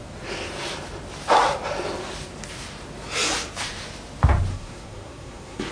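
A person doing walking lunges with dumbbells: two heavy breaths in the first half, then the dull thud of a foot landing on the floor about four and a half seconds in, the loudest sound, followed by a lighter knock.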